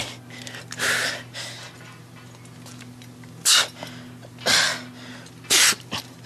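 A man's short, forceful breaths of exertion as he strains through cable fly reps near failure: five sharp breaths over about six seconds, the loudest about three and a half seconds in.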